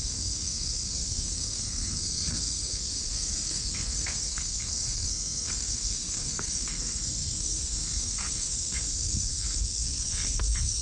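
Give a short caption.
Steady high-pitched chorus of insects droning in the garden trees.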